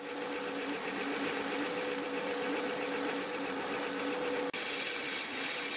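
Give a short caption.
Metal lathe running steadily with a whine from its drive and gearing as it turns a cast iron bar.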